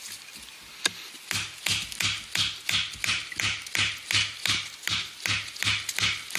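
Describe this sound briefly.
A wooden stick batoning an HX Outdoors AK-47 fixed-blade knife through a bone-dry, very hard dead larch branch about 40 mm thick.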